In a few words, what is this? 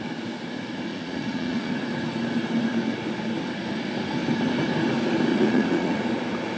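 train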